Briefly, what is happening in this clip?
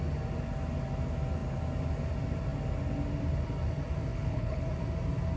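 Passenger train running, heard from inside the carriage: a steady low rumble with a constant tone over it.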